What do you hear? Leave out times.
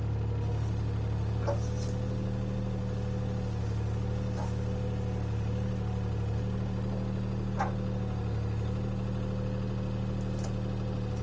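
Mini excavator's diesel engine running steadily.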